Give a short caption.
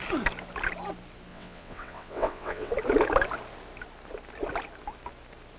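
Indistinct men's voices calling out in short bursts, with water sloshing and splashing as large fish are hauled out of a net over the side of a wooden boat. A faint steady hum runs underneath from the old optical film soundtrack.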